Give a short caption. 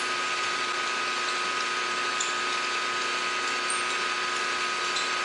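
Benchtop milling machine running with a steady motor and spindle whine while an end mill takes a light cut on an aluminium block.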